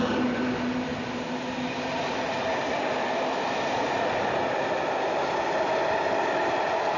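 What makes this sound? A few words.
passenger train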